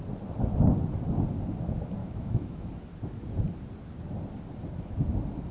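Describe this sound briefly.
Rolling thunder over steady rain. A faint rain hiss.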